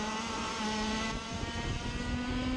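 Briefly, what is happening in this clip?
Onboard sound of a Sirio TT85 100cc two-stroke kart engine racing flat out.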